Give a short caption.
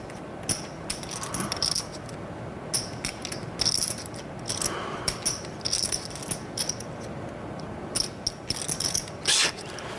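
Poker chips clicking in irregular little runs as a seated player handles and riffles them at the table.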